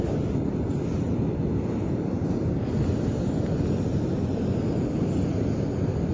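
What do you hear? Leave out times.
Steady low rumble of ocean surf breaking on the beach, mixed with wind on the microphone.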